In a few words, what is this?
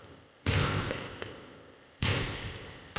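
knocks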